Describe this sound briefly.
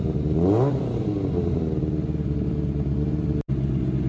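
1986 Suzuki GSX-R750's oil-cooled inline four with a Yoshimura exhaust, running loud at idle and blipped again and again.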